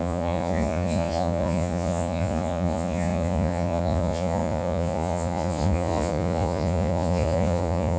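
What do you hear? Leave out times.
Steady sound of running water.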